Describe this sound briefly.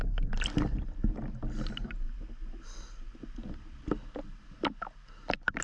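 Muffled underwater sound through a waterproof camera housing: water rushing and gurgling around the swimming diver, with a low rumble and many scattered clicks and knocks.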